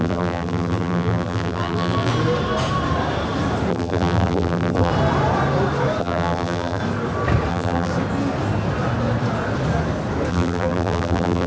Spain, Cadaqués, Passeig - Passeig
This recording is some acoustic hybrid of a kind i like very much. On the left: the lively background noise of a restaurant. On the right: much less obstrusive sounds of a movie on TV from a flat. In front: arising from time to time, the backwash of waves on the beach, the deep presence of nature.